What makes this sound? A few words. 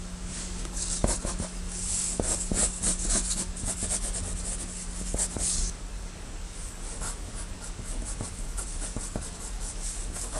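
pencil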